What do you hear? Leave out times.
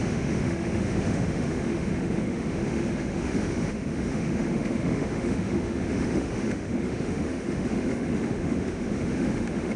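Wind rushing over the microphone of a Kawasaki Ninja 250R at highway speed, with the bike's parallel-twin engine holding a steady tone underneath.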